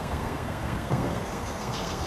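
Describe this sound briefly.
Riverside ambience: a steady low rush of moving water and air, with small birds chirping.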